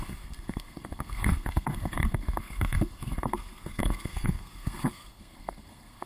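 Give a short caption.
Skis swishing and hissing through deep powder snow, swelling and fading with each turn.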